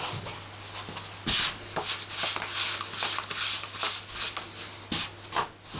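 Hands slapping and patting pizza dough on a floured table, a quick run of slaps about three or four a second from about one and a half seconds in, loudest near the start of the run and near the end.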